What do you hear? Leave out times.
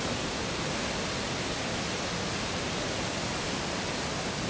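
Floodwater pouring over a hydro dam and churning in the white water below it.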